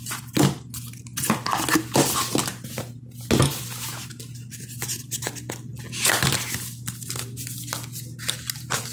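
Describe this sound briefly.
Hands handling a smartphone's retail packaging.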